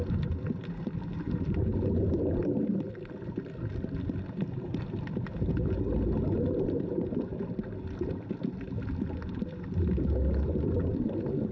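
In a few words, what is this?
scuba bubbles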